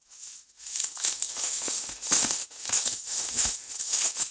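Crinkling and rustling of padded mailers and card packaging being handled. It starts about a second in and goes on in quick irregular crackles.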